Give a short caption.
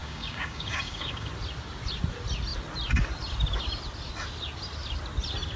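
Small birds chirping repeatedly in short, quick calls, over a steady low wind rumble on the microphone.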